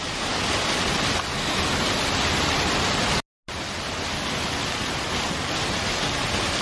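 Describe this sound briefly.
Steady rushing hiss of water from a tall garden fountain jet and its small cascades splashing into a basin.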